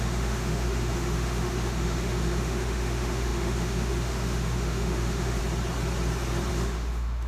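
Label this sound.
hum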